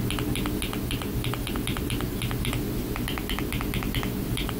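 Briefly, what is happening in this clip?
Gateron Pro Glory Red linear switch in a switch tester, pressed fast and over and over under an ABS keycap: a quick run of light plastic clacks as the switch bottoms out and returns, tested for spring ping.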